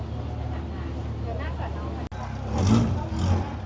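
An engine running with a steady low hum, with faint voices in the background. A little past halfway the sound cuts out for an instant, then a louder rushing noise swells up twice near the end.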